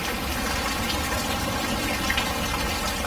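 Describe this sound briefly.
Steady rain falling, a continuous wash of water, with a couple of sharper drop hits.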